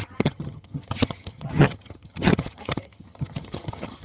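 Handling noise from the recording device being moved with its lens covered: irregular knocks and rustling scuffs against the microphone, the loudest two about two and two and a half seconds in.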